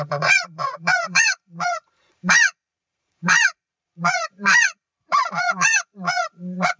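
Homemade snow goose call, a speck call with its reed shaved down and tuning pulled back to sound lower, blown in a series of short honking yelps. Each note breaks from a low grunt into a high note that rises and falls; some come in quick runs, others singly about a second apart.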